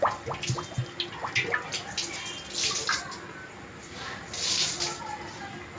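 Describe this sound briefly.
Cooking oil poured in a thin stream into a wide metal kadai, trickling and splashing into the pooling oil.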